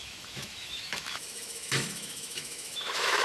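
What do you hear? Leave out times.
A few sharp knocks, two of them louder.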